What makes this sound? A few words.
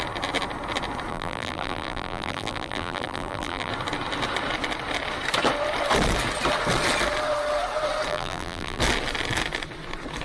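crash debris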